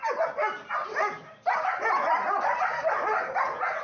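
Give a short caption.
German shepherds in wire kennel runs barking and yipping over one another, a continuous din of overlapping barks with no pause.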